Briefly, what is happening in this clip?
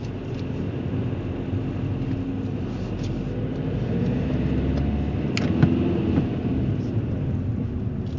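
Car engine and tyre noise heard from inside the cabin of a manual car driving at low speed on a residential road.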